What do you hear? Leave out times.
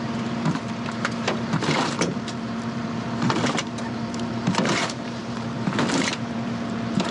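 Heavy diesel recovery equipment running steadily under a string of short cracks and crunches from the wrecked trailer and its debris.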